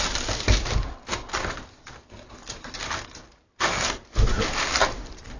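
Plastic shrink wrap crinkling and tearing as it is stripped off a trading-card hobby box, then cardboard rustling as the box lid is opened and the foil packs are handled, with a brief break about three and a half seconds in.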